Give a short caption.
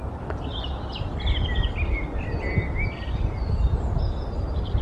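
Small birds chirping and singing in the background, a scatter of short high calls throughout, over a steady noise floor. A few low rumbles come and go.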